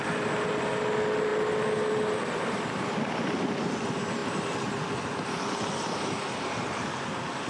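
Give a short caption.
Small motorcycle engine running steadily under way.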